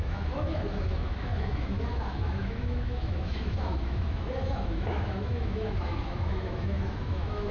湖口三元宮, Hukou Township - Walking in the temple
Walking in the temple